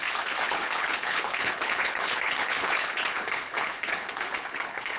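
Audience applauding, a dense patter of many hands clapping that starts at once and carries on steadily.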